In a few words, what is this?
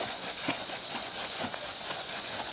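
horse hooves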